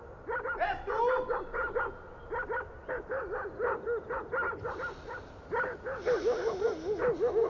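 A chorus of short, repeated animal calls, several a second and overlapping, with a faint hiss joining about halfway through.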